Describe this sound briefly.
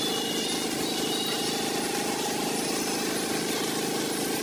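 Steady outdoor background hum, with a few faint, short high chirps.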